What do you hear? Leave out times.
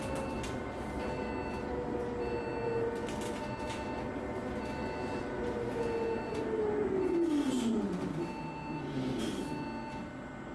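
Proterra Catalyst battery-electric bus's drive motor whining inside the cabin while under way.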